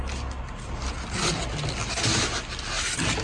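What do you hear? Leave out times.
Packaging being handled while a mixer grinder is unboxed: plastic wrap and foam inserts rustle and creak against cardboard.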